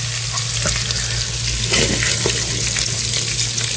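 Pork pieces sizzling softly in hot fat in a multicooker's open bowl after frying mode, with a few faint crackles and a steady low hum underneath.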